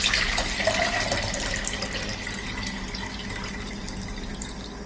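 Water poured from a glass carafe into a plastic measuring cup: a steady stream splashing as the cup fills, slowly growing quieter.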